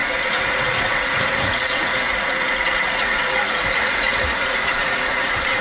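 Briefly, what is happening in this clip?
New fill valve in a Toto one-piece toilet tank running: water hissing steadily through the valve and spraying from its refill hose into the tank, with a faint steady whine.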